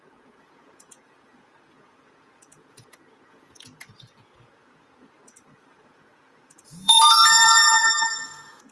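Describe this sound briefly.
Smartphone notification chime for an incoming WhatsApp message.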